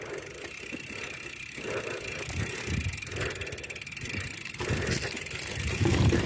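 Irregular rattling and rustling from a mountain bike being moved up a concrete path, mixed with handling noise as the phone microphone is moved about; it gets a little louder near the end.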